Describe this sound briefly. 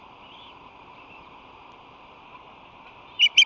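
Osprey calling.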